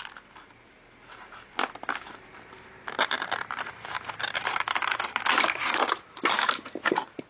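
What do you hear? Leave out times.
A toy car's cardboard-and-clear-plastic blister pack being torn open and crinkled by hand, in irregular rips and crackles.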